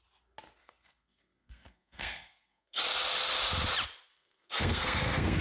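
Milwaukee M18 brushless drill running unloaded at steady speed: a burst of about a second, then a second, longer run near the end, both with a steady whine. It comes after a few light clicks as the battery is fitted, and shows that the repaired 18 V battery powers the tool.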